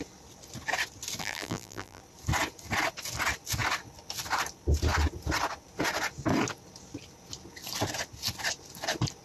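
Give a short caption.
A spoon scraping and tapping against a glass bowl and food being spooned out, heard as a long run of short clicks and scrapes.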